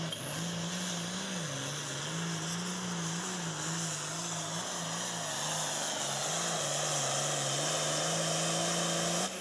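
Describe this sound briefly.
Diesel engine of a modified red International pulling tractor running flat out under heavy load as it drags the weight-transfer sled down the track, its note dipping and recovering several times as the load changes.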